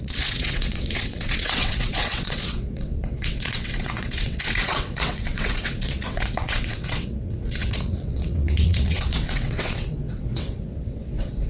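Foil wrapper of a Pokémon Unified Minds booster pack crinkling and tearing as it is ripped open by hand: a dense run of sharp crackles that dies down near the end.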